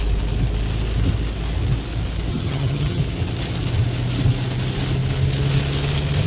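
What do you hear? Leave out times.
Heavy rain falling on a moving car's windshield and roof, heard from inside the cabin, over the low steady hum of the car driving.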